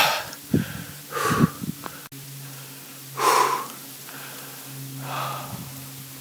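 A person breathing hard from the effort of hiking uphill in deep snow: several heavy, gasping breaths a second or two apart, the first ones partly voiced. A faint steady low hum begins about one and a half seconds in.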